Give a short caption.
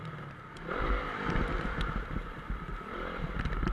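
Honda CRF 250 four-stroke single-cylinder motocross engine heard onboard, revving up through the gears and dropping off again and again, with several sharp falls in pitch and level where the throttle is shut for jumps and corners.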